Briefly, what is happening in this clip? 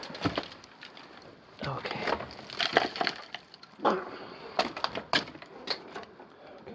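Footsteps crunching over loose rock rubble and gravel, with irregular sharp clicks and cracks of stones shifting underfoot.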